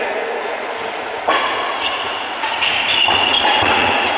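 Badminton rally: sharp racket strikes on a shuttlecock, the first about one and a half seconds in, with court shoes squeaking on the court mat, echoing in a large sports hall.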